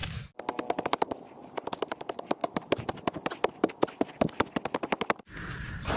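A wooden digging stick jabbing into dry, stony soil: a fast run of sharp, scratchy knocks. Near the end, loose soil is scraped up by hand.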